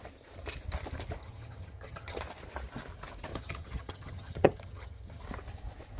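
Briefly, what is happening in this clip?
Holstein-type heifers shuffling about a dirt corral: faint scattered hoof steps and knocks over a low rumble.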